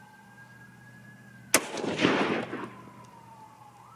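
A single shot from a .243 Winchester rifle about two seconds in, its report echoing and dying away over about a second. A siren wails faintly in the distance throughout, slowly rising and falling in pitch.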